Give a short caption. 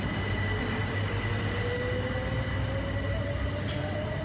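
Class 377 Electrostar electric multiple unit pulling away from the platform, running on the rails.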